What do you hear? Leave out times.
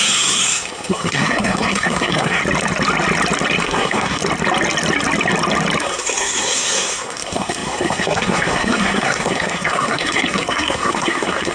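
Scuba regulator breathing underwater.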